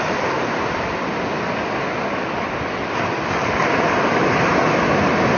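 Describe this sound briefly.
Ocean surf breaking on a sandy beach.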